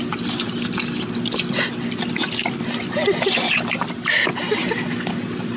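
Water splashing, trickling and dripping in a child's plastic water table, stirred by a baby's hands and a boxer dog lapping from it, in many small irregular splashes over a steady low hum.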